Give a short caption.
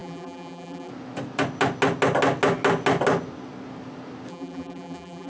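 Hammer driving a cable staple over Romex wire into a wooden rafter.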